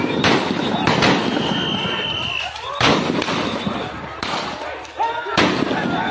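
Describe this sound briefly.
A run of loud, sharp bangs during a street clash, about eight in all.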